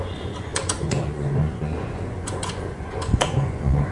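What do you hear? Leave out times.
Scattered light, irregular metallic clicks of a hand tool working the silencer's upper mounting bolt as it is tightened.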